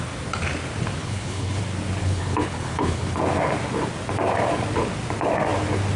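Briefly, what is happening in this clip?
A spoon stirring in a cooking pot of rice porridge, with a few light knocks against the pot.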